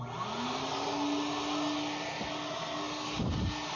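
Car wash's self-serve vacuum starting at the push of its button: the motor whines up in pitch over about a second, then runs steadily with a hiss of air. A short thump about three and a half seconds in.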